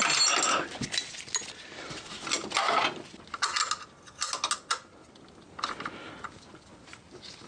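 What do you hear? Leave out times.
Wrench clinking and scraping on the bolts of the water pump pulley on a Ford 2.0 engine as they are loosened, in irregular bursts of metal clicks.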